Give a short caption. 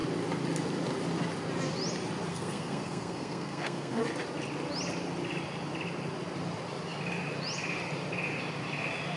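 Forest ambience.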